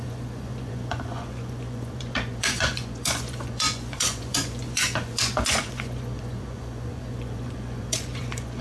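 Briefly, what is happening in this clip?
A spatula scraping and knocking against a stainless steel pan as stir-fry is scooped out onto a plate.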